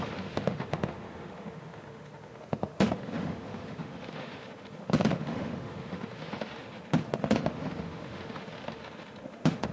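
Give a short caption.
Aerial firework shells bursting in quick volleys: repeated sharp bangs with crackling and rumble between them.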